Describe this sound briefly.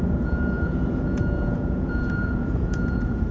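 Metrolink commuter train rolling slowly past at close range, with a steady low diesel rumble and wheel noise. A high steady tone sounds through much of it, pulsing like a warning beep in the later part.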